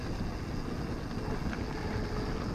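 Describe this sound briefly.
Wind rushing over the camera microphone at speed, with mountain-bike tyres rumbling over a gravel track and occasional clicks and rattles from the bike.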